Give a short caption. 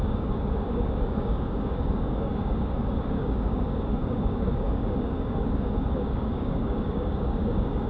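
Steady rushing cabin noise on the flight deck of an Airbus A300-600 airliner in descent: airflow and engine noise, with a faint steady high tone over it.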